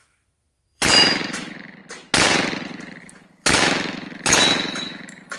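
Four shots from a World War I-style 1911 .45 ACP pistol, spread over about three and a half seconds, each trailing off in a long echo.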